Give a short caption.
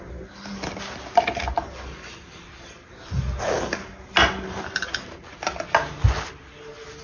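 Toiletries being handled and set down on a plastic shelf and into a ceramic cup: scattered clicks, clinks and knocks.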